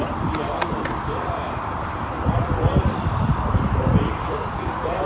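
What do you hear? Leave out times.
Hoofbeats of a horse cantering on sand arena footing.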